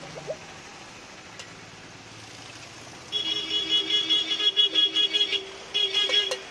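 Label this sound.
vehicle horn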